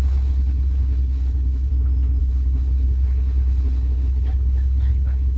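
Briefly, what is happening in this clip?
GM 5.3-litre LS V8 in a 1967 Clark Cortez motorhome running under way, a steady low drone heard from inside the cab.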